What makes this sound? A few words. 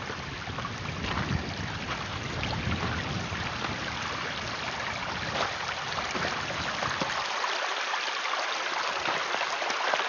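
creek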